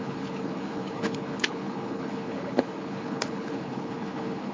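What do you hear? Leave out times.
Plastic Lego bricks clicking and tapping as a small puzzle box is handled and its pieces are pulled apart: about half a dozen sharp, scattered clicks over a steady hum.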